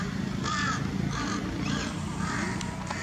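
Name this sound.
crow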